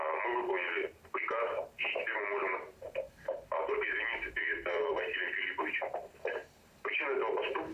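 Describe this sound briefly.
Speech only: a man speaking Russian over a telephone line, his voice thin, with the top cut off.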